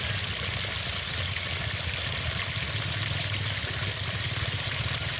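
Motorcycle engine running at a distance and slowly getting closer, under a steady rushing hiss.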